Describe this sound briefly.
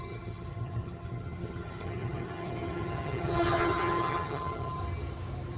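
Caltrain commuter train departing.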